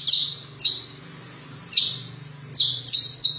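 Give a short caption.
White-rumped shama (murai batu) singing loud and high.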